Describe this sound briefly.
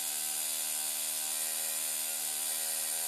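Pneumatic air tool hammering on the rear wheel hub: a short burst.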